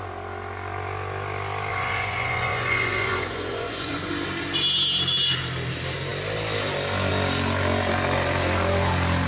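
A motor vehicle's engine running and drawing nearer, growing steadily louder to a peak about a second before the end, then dropping off.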